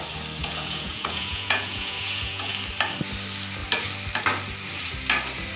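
Diced carrots and green beans sizzling in hot oil in a non-stick kadai while a wooden spatula stirs them, scraping and knocking against the pan several times over the steady sizzle.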